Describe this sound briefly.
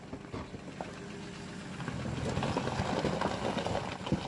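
Nissan Patrol's engine running steadily at low revs, with scattered sharp cracks and knocks.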